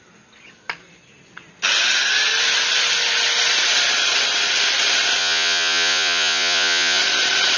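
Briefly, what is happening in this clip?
Angle grinder converted into an electric chainsaw with a bar-and-chain attachment, cutting wooden logs.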